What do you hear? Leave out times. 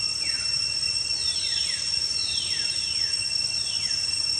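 Forest ambience: a steady high-pitched drone of insects, with groups of short downward-sweeping bird calls now and then over a low rumble.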